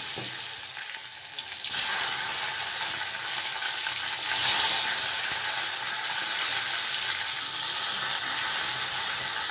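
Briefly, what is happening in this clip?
Pieces of pointed gourd (patol) sizzling as they are dropped into hot oil in an aluminium kadai.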